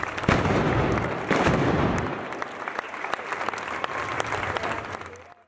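Crowd applauding, with two loud bangs about half a second and one and a half seconds in; the sound stops abruptly near the end.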